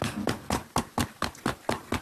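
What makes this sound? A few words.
tapping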